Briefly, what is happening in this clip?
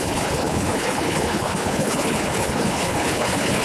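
A mountain stream cascading over rocks and a small waterfall pouring into a pool: a steady, unbroken rush of water.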